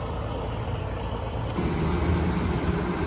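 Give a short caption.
A boat's outboard motor running steadily with a low hum.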